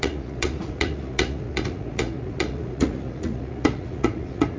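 A steady series of sharp clicks, about two and a half a second, stopping shortly before the end.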